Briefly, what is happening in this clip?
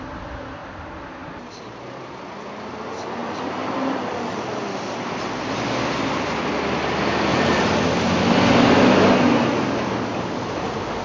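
Road traffic passing close by: cars going past one after another.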